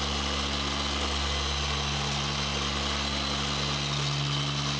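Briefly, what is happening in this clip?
Rupes machine polisher running steadily with a foam pad, working compound into car paint, a steady motor hum with a high whine.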